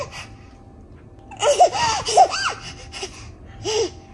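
An eight-month-old baby laughing in short squealing bursts: a brief one at the start, a run of giggles about two seconds in, and one more short laugh near the end.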